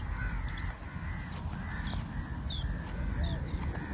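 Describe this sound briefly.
Birds calling over and over, many short falling chirps and arched calls, over a steady low rumble of wind on the microphone.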